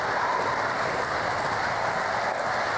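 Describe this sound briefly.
Lionel O-gauge electric model trains running on three-rail metal track: a steady rolling clatter of metal wheels on the rails.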